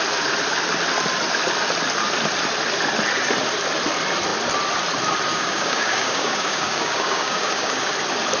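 A small stream flowing, a steady rush of running water.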